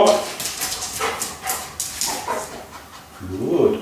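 A black Labrador vocalising in short bursts as it runs across a tiled floor to its handler.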